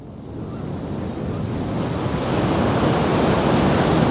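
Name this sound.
ocean waves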